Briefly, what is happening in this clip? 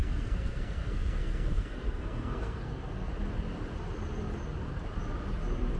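City street ambience.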